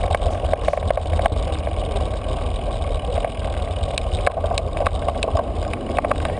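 Bicycle rolling over cobblestones: a steady rattle and rumble from the tyres and bike, with wind buffeting the microphone and scattered sharp clicks and knocks from the bumps in the second half.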